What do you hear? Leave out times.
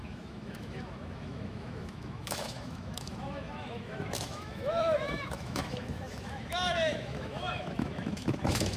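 Ball hockey rink din: players' voices shouting across the rink over a steady low background, with a few sharp clacks of sticks and ball.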